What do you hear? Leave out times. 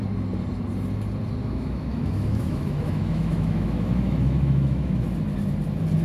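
Scania K310UB city bus engine heard from inside the cabin, a low drone whose pitch climbs as the bus gathers speed, over steady road noise.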